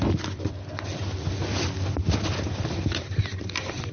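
Handling noise from a handheld camera being moved about: rubbing against the microphone and a scatter of small knocks and clicks over a steady low hum.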